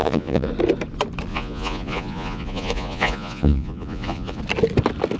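Hands rummaging through a clear plastic tackle box, with many quick clicks and rattles of hard plastic and the crinkling of plastic tackle packets being pulled out.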